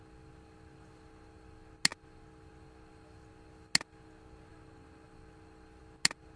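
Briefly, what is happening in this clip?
Computer mouse clicking.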